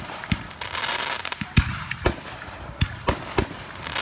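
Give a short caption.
Aerial firework shells bursting overhead.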